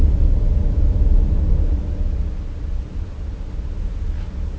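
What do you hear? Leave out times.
A deep, steady low rumble.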